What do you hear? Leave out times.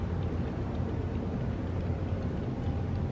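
Steady low boat-engine rumble.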